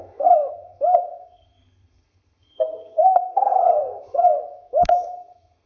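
Spotted dove cooing: the last notes of one phrase, then after about a second's pause a full phrase of about five deep coos. A sharp click comes near the end of the second phrase.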